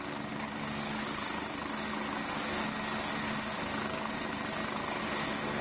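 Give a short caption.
Eurocopter EC145 helicopter running on the ground before lift-off. The rotor beats steadily under a constant high turbine whine from its twin turboshaft engines.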